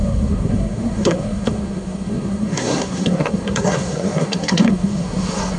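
Scattered light clicks and rattles from handling a jumper wire and tools at a truck's under-hood fuse box, a few about a second in and a cluster in the middle, over a steady low hum. No fuel pump whine is heard even with 12 volts jumped to the pump relay's output terminal, which the mechanic takes for a fuel pump fault.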